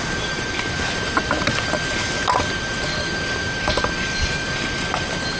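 Scattered light clicks and taps of a machete and thin bamboo strips being handled and worked, the sharpest about two and a half seconds in, over a faint steady high tone.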